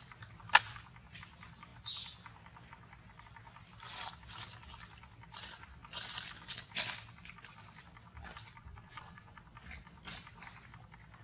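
A long-tailed macaque chewing and biting food: irregular crisp crunches and clicks, the loudest a sharp click about half a second in, with a busier run of crunches a little past the middle.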